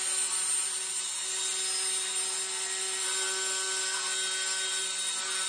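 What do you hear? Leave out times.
Small desktop CNC router running: the spindle motor and the axis stepper motors give a steady whine of several held tones over a hiss.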